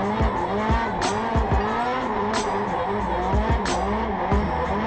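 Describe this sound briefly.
Drift car engine revving up and down over and over under hard throttle, with tyres squealing, heard from inside the stripped cabin.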